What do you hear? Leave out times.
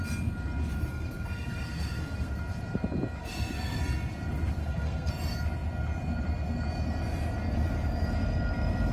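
Loaded tank cars of a long freight train rolling steadily over a grade crossing: low rumble with wheel clicks and a steady high wheel squeal.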